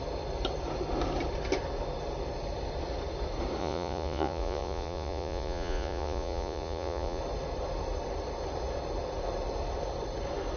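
A few light metallic clicks and taps as a small canteen-cup camp stove and its parts are handled and set down on a bench, the sharpest tap about four and a half seconds in, over a steady background hum and hiss.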